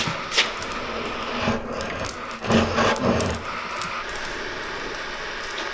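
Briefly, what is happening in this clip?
Electric hot knife's heated wire loop melting a groove into the EPS foam core of a structural insulated panel, deepening the recess for lumber, with a soft, steady crackling sizzle.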